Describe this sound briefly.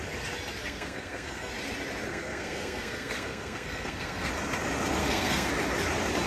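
Freight train rolling past, its wheels clicking over rail joints in a steady rumble that swells louder and softer several times.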